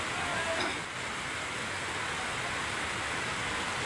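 Steady rushing of river water, with faint voices of the crowd briefly about half a second in.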